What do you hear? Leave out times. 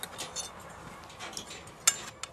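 Knives and forks clinking on china plates as people start cutting their food: scattered light clicks.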